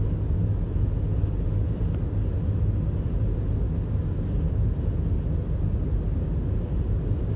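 Steady low rumble of a moving car, engine and tyre road noise heard from inside the cabin while driving.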